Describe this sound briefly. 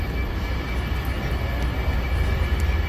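Steady low rumble and hum, the background noise of a large warehouse, with faint distant voices now and then.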